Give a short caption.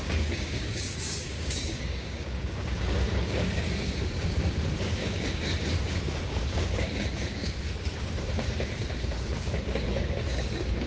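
A long freight train of covered hoppers, tank cars and lumber-loaded centerbeam flatcars rolling past close by: a steady low rumble of wheels on rail. Brief sharp high-pitched clicks and squeals from the wheels come now and then.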